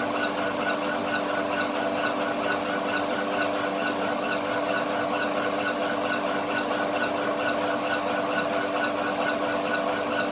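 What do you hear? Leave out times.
Laser engraver raster-engraving plywood: the gantry head shuttles rapidly back and forth, giving a fast, even, buzzing rattle over a steady machine hum.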